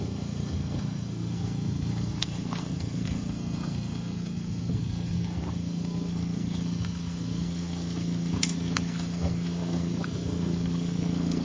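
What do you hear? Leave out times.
A steady, low motor drone runs throughout, with several sharp clicks and taps as fishing tackle is handled.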